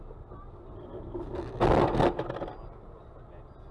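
Car collision: steady road noise, then a loud crash and scrape about two seconds in, lasting about half a second.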